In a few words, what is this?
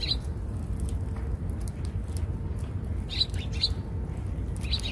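sparrow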